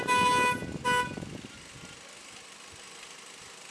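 Car horn honking: one toot of about a second, then a short second toot.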